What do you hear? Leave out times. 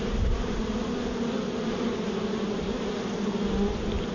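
A mass of honeybees buzzing: a steady, dense hum of many wings.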